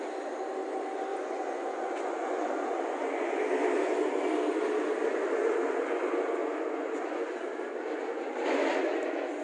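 Steady vehicle noise that builds to its loudest about halfway through, with a brief louder surge just before the end.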